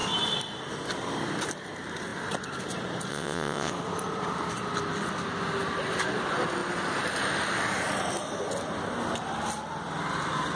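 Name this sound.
traffic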